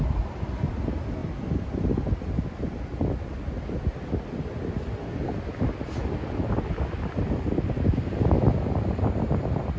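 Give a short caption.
Wind buffeting the microphone in uneven gusts, over a steady background hum of distant city traffic.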